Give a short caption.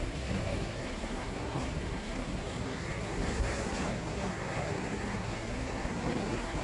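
Wind buffeting the microphone over small waves lapping against jetty rocks, with the faint steady drone of a jet ski engine out on the water.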